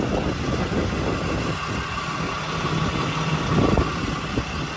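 6.7-litre Cummins diesel engine of a Ram 4500 tow truck idling steadily, with irregular low knocks and rumbles over it.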